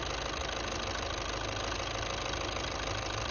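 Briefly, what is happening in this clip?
Volkswagen Jetta diesel engine idling steadily, heard up close in the engine bay over the injectors.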